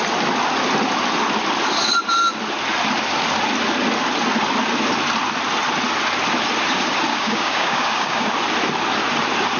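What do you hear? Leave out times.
Miniature railway train running along its track with a steady rumble and clatter of wheels on rails, heard from the riding car.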